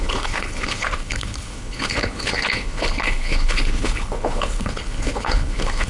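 Close-miked chewing of a dumpling: a steady string of small mouth clicks.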